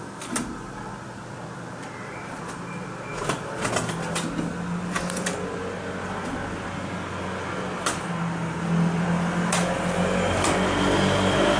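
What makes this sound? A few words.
pigeon wings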